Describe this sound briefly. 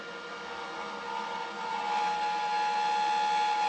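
Wood lathe running with a steady hum while a gouge cuts a spinning blank of dried cactus cast in Alumilite deep-pour resin.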